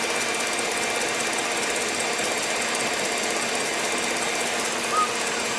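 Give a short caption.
KitchenAid Heavy Duty stand mixer running steadily at high speed, its wire whisk beating warmed eggs and sugar in a steel bowl as a genoise batter is whipped towards the ribbon stage.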